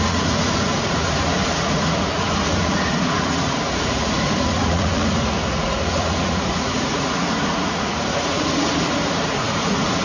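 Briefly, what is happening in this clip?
Electric stone-floor grinding machine running steadily, its motor humming as the rotating grinding head works across the stone floor.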